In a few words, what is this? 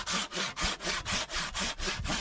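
hand saw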